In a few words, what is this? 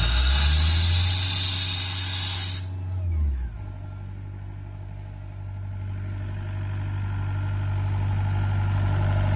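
air compressor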